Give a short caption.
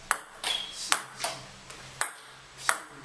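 Table tennis rally.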